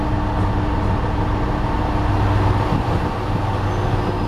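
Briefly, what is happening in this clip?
Tosa Kuroshio Railway 9640-series diesel railcar, heard from its open deck, rolling slowly to a stop at a station platform.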